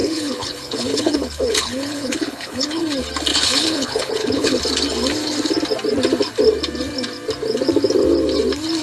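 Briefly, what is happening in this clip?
Pigeons cooing.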